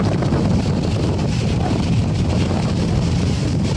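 Wind buffeting the microphone: a steady low rumble with no break.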